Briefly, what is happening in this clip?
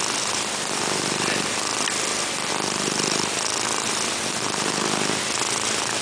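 Domestic cat purring steadily and faintly, the purr swelling and easing with each breath as it kneads a blanket.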